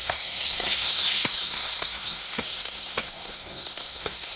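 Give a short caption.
Whole puti fish (pool barb) frying in hot oil in a wok: a loud sizzle that starts suddenly as the fish go in, with many sharp crackling pops of spattering oil.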